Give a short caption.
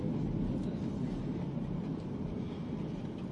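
Airbus A330 cabin noise during the ground roll after landing: a steady low rumble of engines and wheels that slowly eases as the airliner slows.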